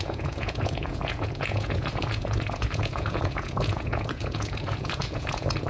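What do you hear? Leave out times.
Thick ogbono soup simmering in a pot: many small, irregular bubbling pops, over a low steady hum.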